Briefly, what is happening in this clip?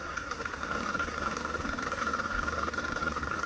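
Two-stroke single-cylinder engine of a Kawasaki KDX220 dirt bike heard from on board while riding a trail, revving up and down with the throttle, with a few brief drops where the throttle is let off.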